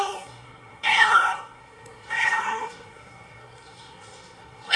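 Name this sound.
cat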